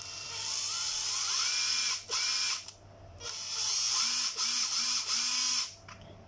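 Makita TD131 brushed cordless impact driver run free twice, each run about three seconds long. The motor whine rises in pitch as the trigger is squeezed and comes with a gear rattle. The seller feels this motor runs less smoothly and a little slower than it should.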